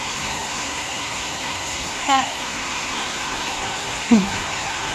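Hair dryer blowing steadily while a freshly bathed dog is dried. Two short voice sounds come over it, about two and four seconds in.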